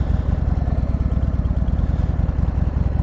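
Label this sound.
motorcycle engine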